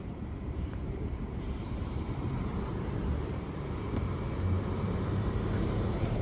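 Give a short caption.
City buses and street traffic running and passing.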